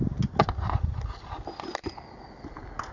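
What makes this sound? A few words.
spoon on plate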